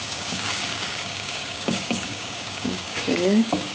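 Prawns, avocado cubes and cherry tomatoes sizzling steadily in oil in a wok, stirred with wooden chopsticks, with a few light clicks about two seconds in.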